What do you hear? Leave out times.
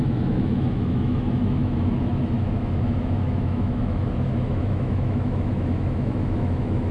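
Tractor engine hum from inside the cab while driving.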